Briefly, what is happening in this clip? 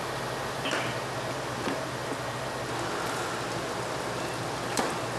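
Cleaver chopping into a split suckling pig carcass on a wooden chopping board, over steady background noise. A few scattered sharp knocks come first.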